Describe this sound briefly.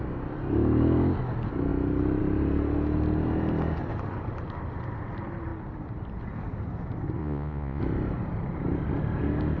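Keeway Brusco 125 motorcycle's single-cylinder four-stroke engine running while riding in slow traffic on a wet road.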